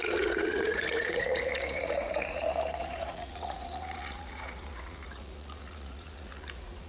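Sugar-water nectar poured from a measuring cup through a funnel into a hummingbird feeder bottle: a trickling pour whose pitch rises steadily as the bottle fills. It stops about three seconds in.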